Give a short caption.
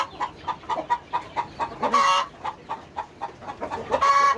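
Kampung chickens clucking continuously.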